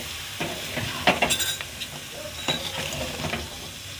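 Wooden spatula stirring amla and jaggery chutney in a steel kadai, scraping against the pan in a few irregular strokes over a steady faint sizzle of the cooking mixture.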